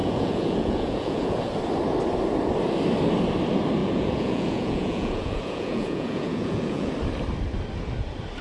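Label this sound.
wind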